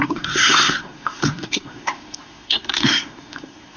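Scattered clicks and rustles of a hand-held phone being moved close to its microphone, with a short hissing swish about half a second in and a cluster of clicks about three seconds in.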